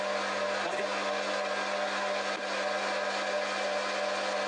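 Foreman TB1835 mini metal lathe running at a steady speed, its motor and spindle turning the chuck with an even hum.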